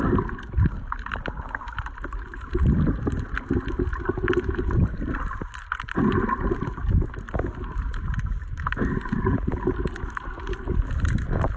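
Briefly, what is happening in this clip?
Underwater sound picked up by a snorkeler's camera: irregular muffled sloshing and thumps of water moving against the camera, over a steady faint hum.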